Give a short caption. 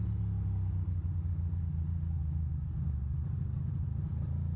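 Ducati Monster 620's air-cooled L-twin engine running on the move.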